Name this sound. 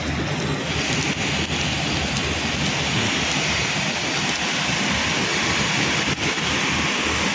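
wind noise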